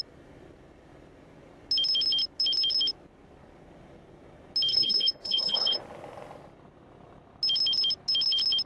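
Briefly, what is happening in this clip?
Mobile phone ringing.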